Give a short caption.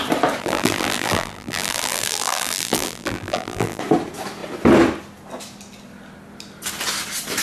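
Polystyrene foam packing blocks being pulled out of a cardboard box and handled: irregular scraping and rubbing of foam on cardboard, with a few knocks.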